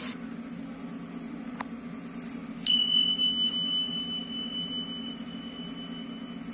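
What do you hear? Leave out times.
Steel ladle scraping and clinking against the steel bowl of tomato jam.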